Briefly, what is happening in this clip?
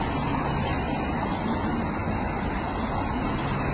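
Cars and an ambulance driving past one after another, a steady rush of engine and tyre noise.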